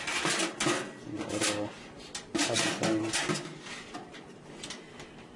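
A toaster oven's thin metal baking tray clattering and scraping against the oven's wire rack as it is handled and slid in, with several sharp rattles and a few short ringing squeaks in the first three seconds or so, then only faint handling.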